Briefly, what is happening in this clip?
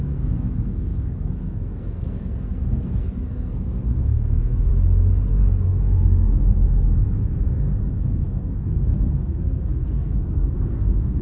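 Car driving along a city street: steady low engine and road rumble from the moving car.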